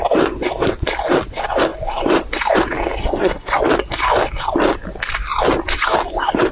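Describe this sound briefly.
A person biting and chewing crisp food close to the microphone.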